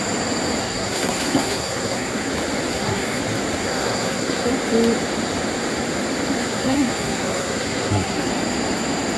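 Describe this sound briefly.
Steady high-pitched insect chorus.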